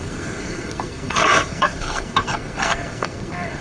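A spoon stirring and scraping in a metal cooking pot over a wood fire, with a few sharp clinks against the pot.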